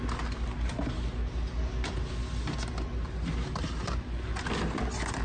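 Plastic blister-packed die-cast cars being handled and taken off metal peg hooks: scattered light clicks and plastic rattles over a steady low hum.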